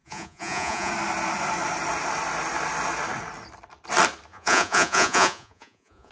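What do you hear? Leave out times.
Ryobi cordless drill boring pilot holes in MDF.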